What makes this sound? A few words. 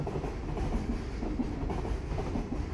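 freight train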